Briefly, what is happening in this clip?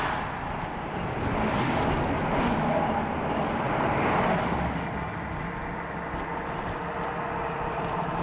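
Freightliner intermodal container train passing close by at speed.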